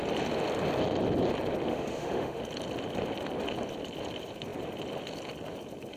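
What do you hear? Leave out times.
Mountain bike descending a rocky, loose-gravel trail at speed: tyres rumbling and crunching over stones and the bike rattling, mixed with wind rushing over the action camera's microphone.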